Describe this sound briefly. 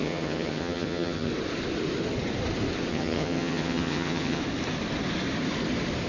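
Steady rush of water in a mountain headwater stream, tumbling over a run of small plunge pools and cascades.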